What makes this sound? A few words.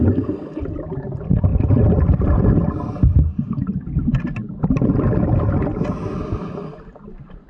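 water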